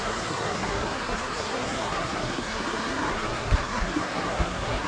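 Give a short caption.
Steady rush of flowing water.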